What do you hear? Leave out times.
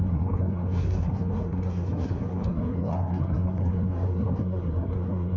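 Bus engine running steadily, heard from inside the passenger saloon.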